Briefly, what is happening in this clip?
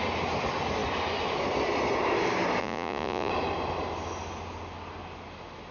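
A train passing over a level crossing.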